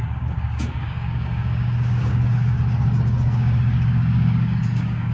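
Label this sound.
engine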